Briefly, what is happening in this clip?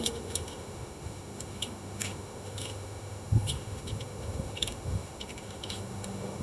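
Metal climbing carabiners and quickdraws clicking and jingling as a quickdraw is cleaned from the rock and clipped onto a harness gear loop: scattered sharp clicks.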